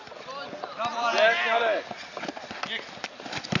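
Shouted encouragement ('Brawo!') from the sideline of an outdoor football pitch, with a sharp thud near the end from a challenge for the ball.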